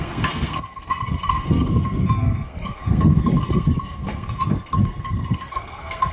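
Sheep bell ringing in a steady, repeated clinking, with wind rumbling in gusts on the microphone.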